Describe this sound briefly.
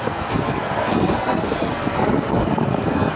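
Passenger train running at speed, heard from an open coach window: a steady rumble of wheels on rails mixed with wind rushing past the microphone.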